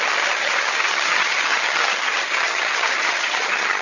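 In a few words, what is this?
audience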